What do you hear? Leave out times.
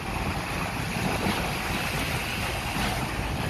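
Hong Kong double-decker tram running along its street rails, a steady rumble of wheels and motor with wind on the microphone.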